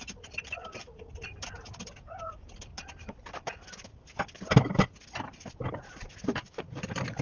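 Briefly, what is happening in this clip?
Dishes being washed by hand at a stainless steel sink: plates and square dishes knocking and clattering against each other and the sink, with tap water running.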